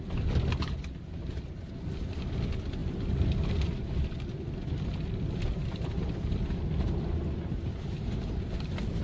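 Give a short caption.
In-cab noise of a Mitsubishi Triton pickup driven hard over a rough dirt track: a steady low rumble of engine, tyres and suspension, with occasional sharp knocks.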